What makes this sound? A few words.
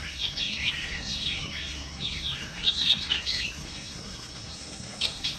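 bird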